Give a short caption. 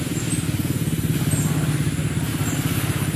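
A steady low engine drone.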